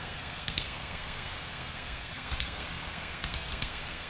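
Computer mouse button clicking a few times, each click a quick press-and-release tick, with the last clicks close together.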